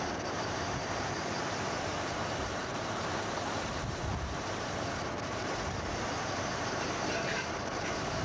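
Steady rushing outdoor noise with uneven low rumble, and faint voices in it.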